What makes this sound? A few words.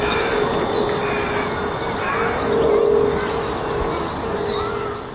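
ambience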